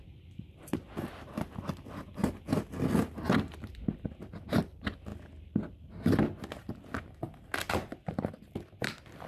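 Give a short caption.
A taped cardboard box being opened by hand: packing tape and paper torn and crinkling, scissors working at the tape, and the cardboard flaps being pulled and bent. It comes as irregular rustling and crackling with scattered sharp knocks.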